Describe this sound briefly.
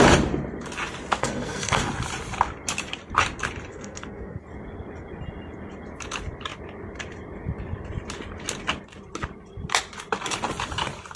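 Plastic clicks and knocks of a toy RC rock crawler and its parts being handled.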